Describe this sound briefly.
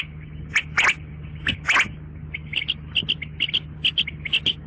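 Female common quail calling.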